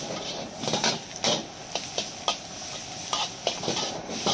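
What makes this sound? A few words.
wok stir-frying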